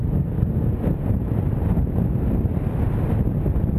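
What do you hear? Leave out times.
2015 KTM 690 Enduro R's single-cylinder four-stroke engine running steadily under way, mixed with wind buffeting the microphone.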